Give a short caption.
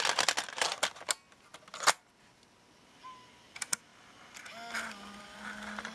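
Plastic clicks and clacks of a tape cassette being loaded into a Sony Digital8 camcorder's cassette compartment and the compartment being handled shut.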